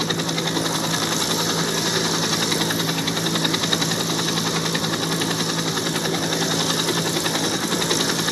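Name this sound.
helicopter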